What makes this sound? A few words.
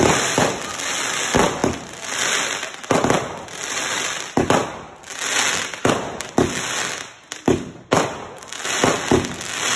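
fireworks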